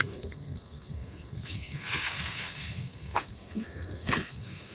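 Steady high-pitched trilling of insects, a finely pulsing buzz, with a few faint clicks or snaps scattered through.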